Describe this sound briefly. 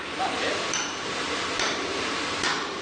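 Sledgehammer blows on hot steel, driving a drift to open the hardy hole of a striking anvil.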